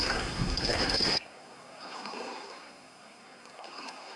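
Rushing, trickling water noise that cuts off abruptly about one and a half seconds in, leaving only faint background noise.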